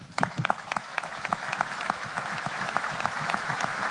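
Audience applauding at the end of a speaker's answer: separate claps at first, quickly filling in to steady applause.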